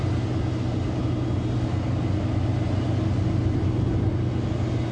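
A steady heavy engine drone: a low hum under a wide rushing hiss that cuts in suddenly at the start.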